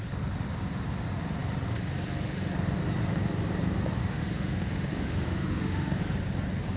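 Steady low rumble of distant road traffic, growing a little louder about two and a half seconds in.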